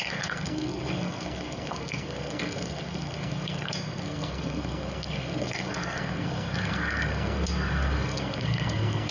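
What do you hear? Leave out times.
Pieces of fish being slipped by hand into simmering fish curry in a pan: scattered small wet plops and drips with sharp clicks here and there, over a faint low hum.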